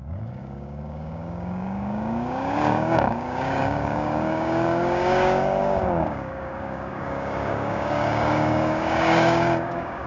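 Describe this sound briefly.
Audi RS Q8 Performance's twin-turbo V8 accelerating hard, its note climbing in pitch in three pulls, each cut off by an upshift.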